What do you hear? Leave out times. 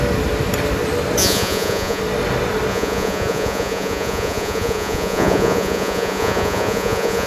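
CNC electric servo turret punch press. A steady machine hum with a few short hisses runs for the first part.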